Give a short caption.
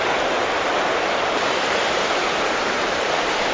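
Fast, shallow river riffle rushing steadily over rocks: an even hiss of running water.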